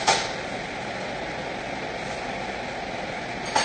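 Plastic cling film being pulled and torn off across a dispenser's cutter while wrapping apples: two quick sharp swishes, one just after the start and one near the end, over a steady background drone.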